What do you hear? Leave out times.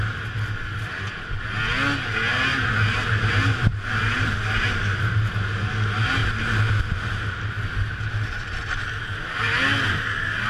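Racing snowmobile engine at high throttle, its pitch rising and falling again and again as the throttle is worked, with wind and track noise on the microphone.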